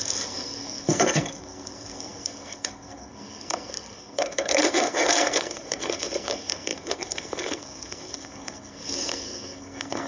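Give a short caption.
Nerds candy and Nerds Rope being stuffed into a thin-walled clear PLA 3D-printed rocket: bursts of plastic scraping and crinkling as it is handled.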